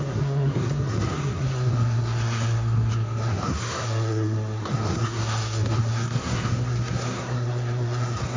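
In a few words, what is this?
boat engine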